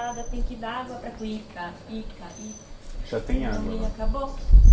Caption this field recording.
Woman singing with her little baby